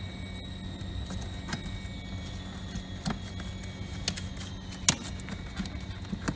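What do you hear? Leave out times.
Cardboard being handled: irregular light clicks and taps as cardboard tabs are folded and slotted into the walls of a display box.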